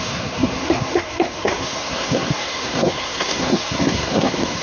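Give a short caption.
Hand hammer striking a glowing steel rod on a steel anvil, drawing the hot end out into a thin hook.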